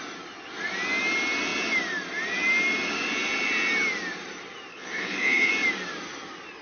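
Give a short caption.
Total 400 W electric aspirator blower switched on and off in about eight short bursts. Each time, its motor whine rises as it spins up and sinks as it is released.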